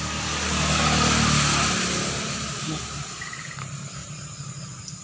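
A motor vehicle passing by: its engine and road noise swell to loudest about a second in, then fade away by about three seconds.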